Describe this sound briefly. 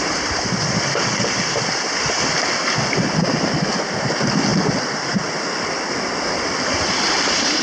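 Sea water rushing and splashing along the hull of a sailing yacht under way, with wind over the microphone, the noise swelling and easing in surges.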